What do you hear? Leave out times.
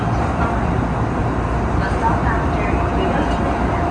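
Running noise of an Odakyu 8000-series electric train heard in its driver's cab: a steady low rumble of wheels on rail.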